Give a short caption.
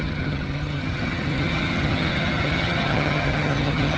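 Motorcycle engine, a Yamaha FZ6's inline-four, running at road speed.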